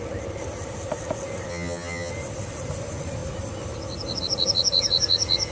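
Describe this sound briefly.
Insects chirping in the grass: a continuous very high, fast-pulsed chirring over a steady hum.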